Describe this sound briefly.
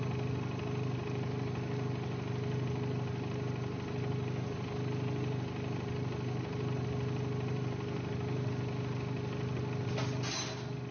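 Fiat Punto 1.2i four-cylinder petrol engine idling steadily.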